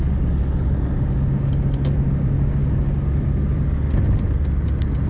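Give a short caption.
Car engine and road noise heard from inside the moving car's cabin.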